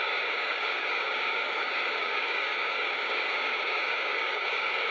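Radio receiver putting out loud, steady static hiss between transmissions, with a faint steady tone in it.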